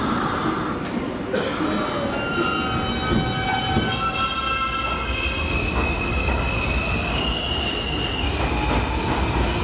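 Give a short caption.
Kawasaki R160B subway train pulling out of the station.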